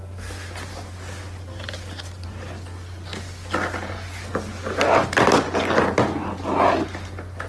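Plastic Minnie Mouse doll toy being handled on a tabletop: a low steady hum alone at first, then from about halfway through, rustling and several sharp plastic clicks and knocks, with one more click near the end.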